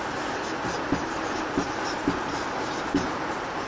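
Marker pen writing on a whiteboard: faint strokes with four short taps, spaced unevenly about a second apart, over a low steady hiss.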